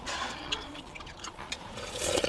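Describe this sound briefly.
A person slurping ramen broth from a spoon out of a metal camping pot.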